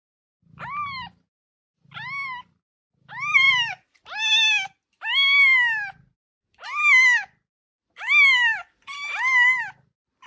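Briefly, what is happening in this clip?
Kitten meowing over and over.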